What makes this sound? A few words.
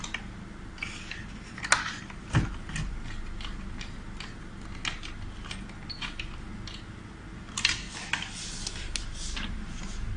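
screwdriver on breaker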